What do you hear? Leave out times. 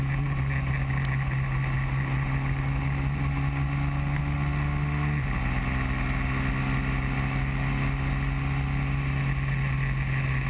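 Racing kart engine running at speed, heard onboard.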